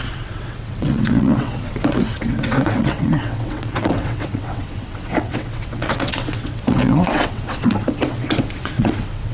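A small plastic safety box cutter scraping and picking along packing tape on a cardboard box, with irregular clicks, taps and cardboard rustles; the cutter is not getting through the tape.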